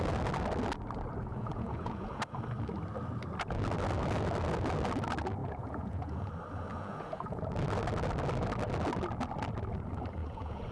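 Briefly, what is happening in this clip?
Scuba regulator breathing underwater.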